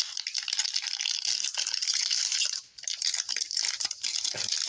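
Foil wrapper of a 2022 Donruss baseball card pack crinkling and tearing as it is pulled open by hand, with a brief pause about three seconds in, then rustling as the cards are slid out.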